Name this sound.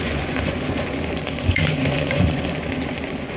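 frying egg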